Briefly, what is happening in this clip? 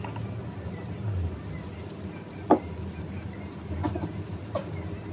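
Marinated pork belly slices sizzling faintly on an electric grill pan.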